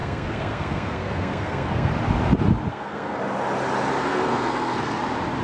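Road traffic passing: a car's tyre and engine noise swells about three seconds in and eases off. Low wind gusts rumble on the microphone just before it.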